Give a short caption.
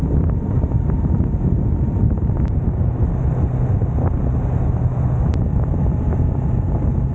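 Wind rushing over the camera's microphone at motorway speed, with a Honda Rebel 500 motorcycle's parallel-twin engine running steadily underneath.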